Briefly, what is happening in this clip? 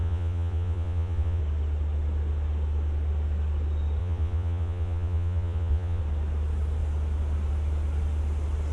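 Indian Pacific train's diesel engines idling with a steady low hum.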